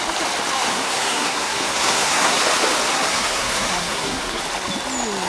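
Shallow surf washing steadily over a beach, with juvenile northern elephant seals giving a few low, falling calls in the second half while two spar open-mouthed in the water.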